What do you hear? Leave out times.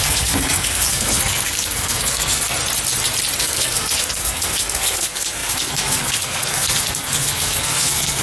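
Heavy monsoon rain falling on a waterlogged street: a steady, dense hiss.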